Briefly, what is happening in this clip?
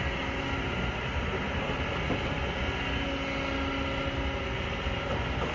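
Kobelco crawler excavator working, its diesel engine and hydraulics running steadily as it digs into a soil and rock hillside, with a pitched tone that comes and goes.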